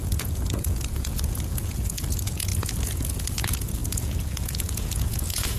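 Wood fire crackling: frequent irregular snaps and pops over a steady low rumble, with two louder pops, one a little past the middle and one near the end.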